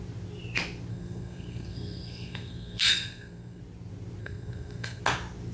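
Wooden panels of a Japanese Yosegi puzzle box being slid and knocking into place as the box is worked open: four sharp clicks, the loudest about three seconds in, two close together near the end.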